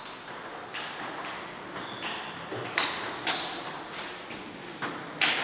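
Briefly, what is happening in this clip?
Table tennis balls clicking off bats and pinging on the table.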